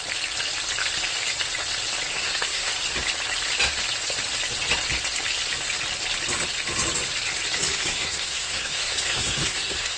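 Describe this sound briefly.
Whole parrot fish frying in hot oil in a stainless steel pan.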